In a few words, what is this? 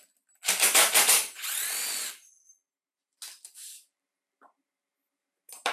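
power driver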